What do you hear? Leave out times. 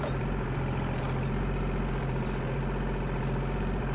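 Tractor engine running steadily.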